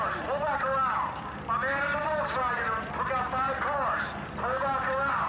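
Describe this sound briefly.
Indistinct talking throughout, over a steady low rumble.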